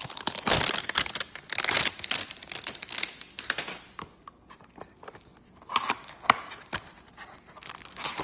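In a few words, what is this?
plastic wrapper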